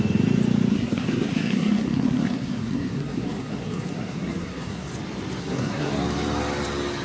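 Street traffic: motor vehicle engines running close by, loudest in the first couple of seconds. Near the end an engine passes, its pitch rising and then falling.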